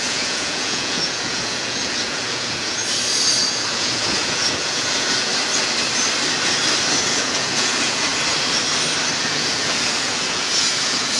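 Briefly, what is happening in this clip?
Union Pacific double-stack container train's well cars rolling past with a steady rumble and clatter of wheels on rail.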